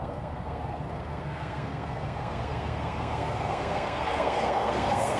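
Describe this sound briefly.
Trains running through a station.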